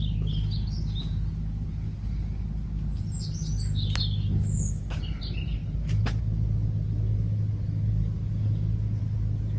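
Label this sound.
bird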